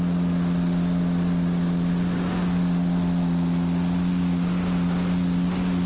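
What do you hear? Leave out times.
Onboard sound of a radio-controlled Piper Cub model plane in flight: the motor and spinning propeller hum at a steady pitch over the rush of wind.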